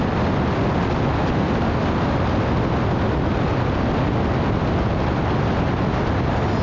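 Harley-Davidson motorcycle riding at road speed: the engine running steadily under a constant rush of wind over the microphone.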